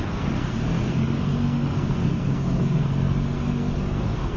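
Street traffic: a motor vehicle engine running close by as a steady low hum, over continuous road noise.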